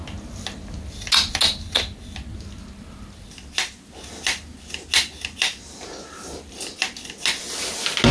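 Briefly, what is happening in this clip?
Handling noise from a plastic twist-throttle grip and its wiring: a string of sharp, irregular clicks and light knocks.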